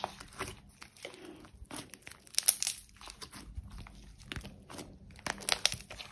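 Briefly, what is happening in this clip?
Thick pink slime being kneaded, folded and stretched by hand, giving many short sticky clicks and pops.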